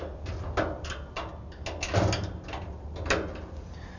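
Flat-blade screwdriver prying the hinge pins down on a Rittal TS-8 steel cabinet door: an uneven run of sharp metal clicks and knocks, the loudest about two seconds in.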